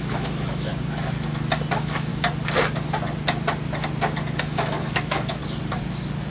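A steady low hum with a run of irregular sharp clicks and clacks through the middle: a paint roller being worked in a metal paint tray.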